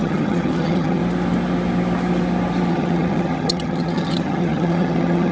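Steady electrical hum with a constant low drone, and a few faint clicks about three and a half seconds in as dial calipers are closed against a small metal part.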